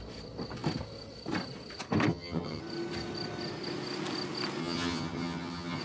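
Car doors of a Toyota Prius patrol car slamming shut in a few thumps, the loudest about two seconds in. The car then pulls away with a steady running sound.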